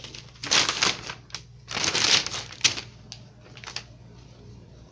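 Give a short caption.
Newspaper rustling and crinkling as a cauliflower is handled and trimmed on it, with scattered sharp crackles.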